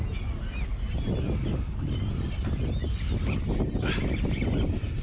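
A flock of seabirds calling over a frenzy of feeding striped bass, many short screechy calls overlapping throughout, over a steady rumble of wind buffeting the microphone.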